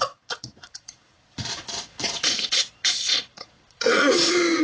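A man laughing hard in short repeated bursts with gasps in between, ending in a longer, louder laugh near the end.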